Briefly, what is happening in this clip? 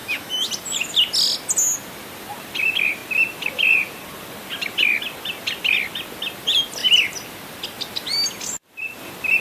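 Small birds chirping and twittering in quick, high-pitched trills, almost without pause.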